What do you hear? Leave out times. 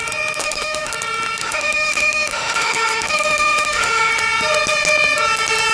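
Emergency vehicle's two-tone siren, switching back and forth between a low and a high tone, over dense crackling and popping from a burning wooden garden shed.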